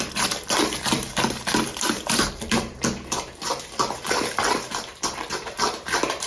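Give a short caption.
Thick banana bread batter with crushed pineapple and banana being stirred by hand in a stainless steel mixing bowl.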